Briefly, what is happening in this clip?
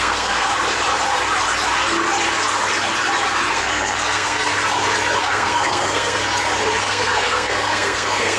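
Aquarium water circulating: a steady hiss of splashing, bubbling water, with a faint steady low hum underneath.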